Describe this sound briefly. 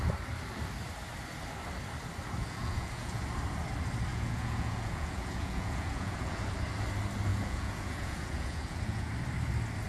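Steady road traffic noise from a nearby highway, a low rumbling hiss.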